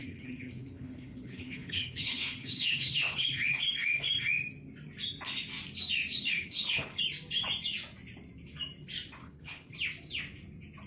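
Rapid runs of high, bird-like chirps, loudest from about one and a half to seven and a half seconds in, over a low steady hiss.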